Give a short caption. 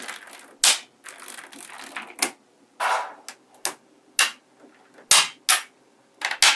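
Small neodymium magnetic balls clicking and snapping together as sheets of them are pressed, joined and folded by hand: sharp single clicks at irregular intervals between stretches of softer rattling as the balls shift against each other.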